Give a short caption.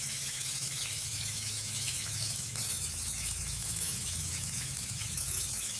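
Garlic and green chillies sizzling in hot mustard oil in a kadhai, stirred with a spatula.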